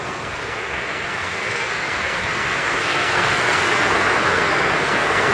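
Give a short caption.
Vehicle noise.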